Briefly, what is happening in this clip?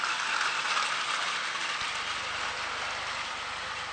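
Plarail battery-powered toy trains running on plastic track.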